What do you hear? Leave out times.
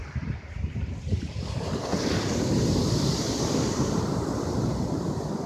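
Ocean surf breaking on a sandy beach.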